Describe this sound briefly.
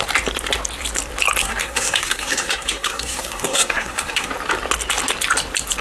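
Close-miked eating sounds, sped up to double speed: a dense run of quick chewing clicks, crunches and mouth smacks, with the squelch of fingers mixing rice and curry.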